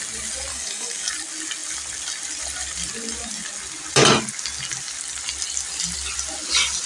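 Minced meat tipped from a bowl into a pot of simmering potatoes and spices, with a steady faint sizzle, then stirred with a wooden spoon. A sharp knock about three and a half seconds in is the loudest sound, and a smaller knock comes near the end.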